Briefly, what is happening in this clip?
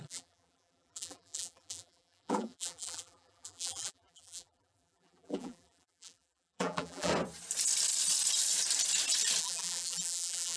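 Scattered knocks and rubbing of kitchen food prep.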